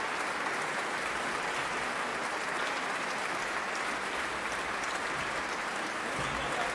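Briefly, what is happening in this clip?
Concert audience applauding, a dense, steady clapping that holds at the same level throughout.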